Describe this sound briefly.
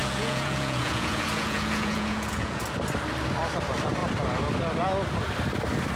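Street traffic: vehicle engines running and cars passing, with voices in the background.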